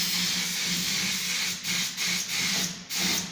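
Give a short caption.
Gravity-feed compressed-air spray gun hissing steadily as it sprays paint onto a wooden speaker box.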